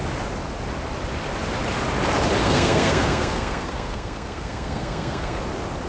Canet den Berenguer, Valencia, Spain - LIQUID WAVE Agitated Sea, Medium Waves, From 5m in the Water
Canet de Berenguer, SPAIN
Beach at night, recorded in the water at 5m from the beach
REC: Sony PCM-D100 ORTF
7 August 2018